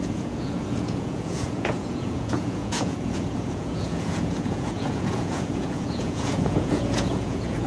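A few faint, light clicks and taps of hands handling the steering shaft's universal joint under a car's hood, over a low steady hum.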